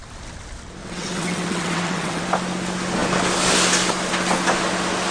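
A catamaran under way on choppy open sea: a steady rush of wind and water with a steady low hum under it. About a second in, the quieter rumble gives way to the louder rush and hum, with a few light knocks.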